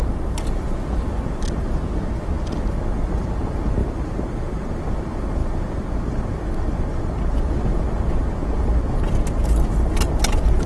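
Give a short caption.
Interior noise of a 2002 Infiniti QX4 driving a bumpy dirt trail: a steady low rumble of engine and tyres.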